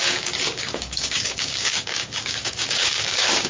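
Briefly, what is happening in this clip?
Trading card packs being handled and opened: short, irregular bursts of crinkling and tearing from the foil wrappers, mixed with the rustle of cards being stacked.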